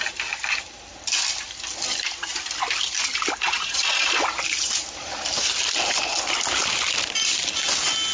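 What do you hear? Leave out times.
Footsteps wading through a shallow, muddy stream: irregular splashes and sloshes of water.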